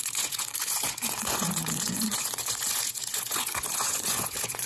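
Clear plastic wrapping crinkling and crackling as hands pull it open around a silicone resin mold, in a dense run of small sharp crackles.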